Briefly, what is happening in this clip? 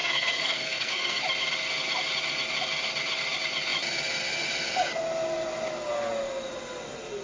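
Rikon 10-305 benchtop bandsaw with a 3/16-inch 4 TPI skip-tooth blade running through a thick hardwood block.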